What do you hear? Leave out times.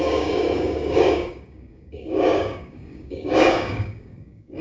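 A man blowing air by mouth into a large balloon held at his lips.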